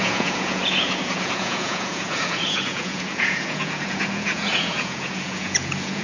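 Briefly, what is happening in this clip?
A pit bull panting, with about six short high squeaks spread through.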